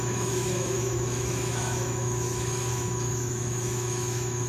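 Steady background machinery hum with a constant high-pitched whine above it, unchanging throughout.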